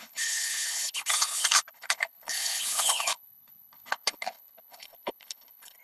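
A power tool running in two short bursts, about a second and a half and then under a second, each starting and stopping sharply. A few sharp clicks and knocks follow, then faint ticking and scratching.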